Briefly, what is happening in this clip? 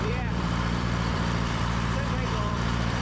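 Deutz D 6006 tractor's air-cooled diesel engine running steadily under way, heard from the driver's seat.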